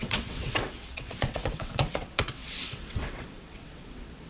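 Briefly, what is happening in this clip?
Typing on a keyboard.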